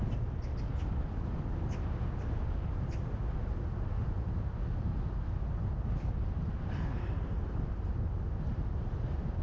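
Steady low wind rumble buffeting the microphone while riding a bicycle, with a few faint ticks.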